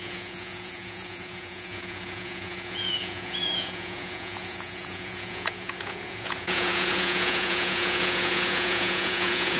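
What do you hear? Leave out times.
A high, pulsing insect chorus.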